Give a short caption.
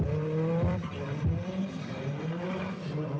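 Drift car doing smoky donuts.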